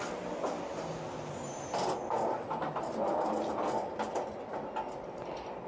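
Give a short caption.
Metal platform hand truck rattling over pavement.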